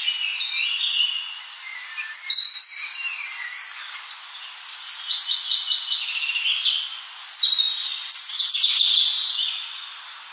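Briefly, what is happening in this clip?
Songbirds singing.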